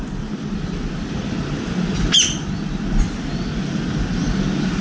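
Steady low rumble of city road traffic, with one short, sharp bird call about two seconds in and a fainter one just after.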